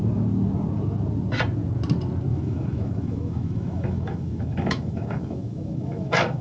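Scattered sharp clicks and light knocks of pliers and fingers working the wire connectors off a microwave oven's high-voltage capacitor terminals, over a steady low background hum.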